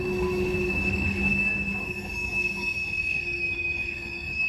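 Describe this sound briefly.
Freight cars of a long CSX manifest train rolling past, the wheels squealing in several overlapping thin tones that slowly drift in pitch over a steady low rumble of steel wheels on rail.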